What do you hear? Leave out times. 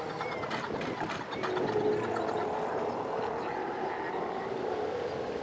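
Northern fur seal breeding colony: many seals calling at once in a dense, continuous din of overlapping pup bleats and adult roars.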